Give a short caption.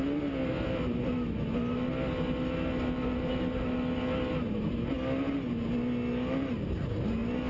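Suzuki S1600 rally car's four-cylinder engine heard from inside the cabin, running hard at high, near-steady revs with short lifts and blips.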